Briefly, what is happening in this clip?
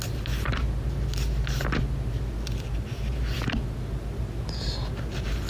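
Low steady hum of room tone with a handful of sharp clicks and taps.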